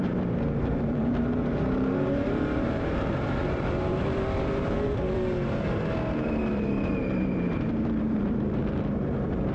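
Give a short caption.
Pro Truck race truck's engine heard from inside the cockpit, under way in a race.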